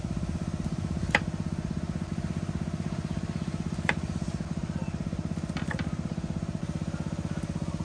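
A small engine runs steadily with a fast, even pulsing drone. Over it a chef's knife knocks a few times on a wooden chopping board as it cuts through calamansi, with two knocks close together about five and a half seconds in.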